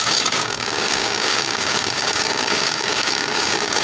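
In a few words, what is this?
toy train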